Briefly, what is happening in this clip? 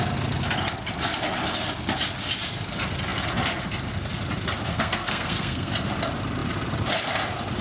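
Farm tractor engine running steadily at low speed.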